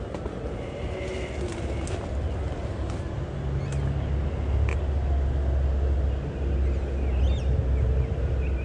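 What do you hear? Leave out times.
Creek-side outdoor ambience.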